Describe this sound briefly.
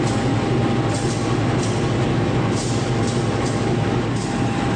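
Diesel-electric locomotive of a KAI passenger train idling loud and steady beside the platform.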